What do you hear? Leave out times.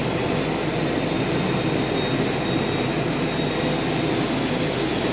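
Pick-and-place assembly machine running: belt conveyors and Ezi-Servo gantry axes make a steady mechanical noise, with sharp clicks of pneumatic actuators now and then.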